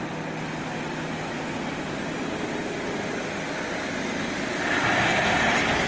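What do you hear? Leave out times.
Heavy box truck's diesel engine running steadily.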